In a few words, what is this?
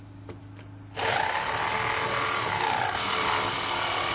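jigsaw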